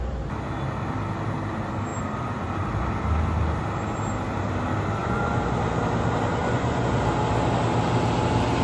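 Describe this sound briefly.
Diesel engine of a heavy-haul tractor unit running as it tows a multi-axle low-loader carrying a tram section, with tyre and road noise.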